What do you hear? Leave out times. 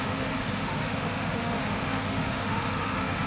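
NICHIJO HTR202 rotary snowplow running under load, its auger and blower hurling snow up the chute: a loud, steady rush of noise with a faint whine over the engine.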